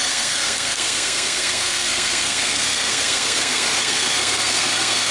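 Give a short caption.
2021 Subaru Crosstrek's 2.5-litre FB25D flat-four boxer engine idling steadily at its normal warm idle speed, the cold fast idle already over, heard with the hood open.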